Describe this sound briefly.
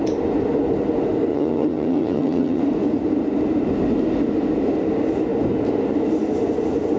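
KiHa 40 diesel railcar running along the line, heard from inside the carriage: a steady drone of the engine and rumble of wheels on the rails.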